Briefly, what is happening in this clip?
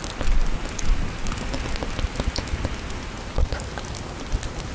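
Wood fire crackling, with irregular sharp pops and snaps over a low rumble of burning.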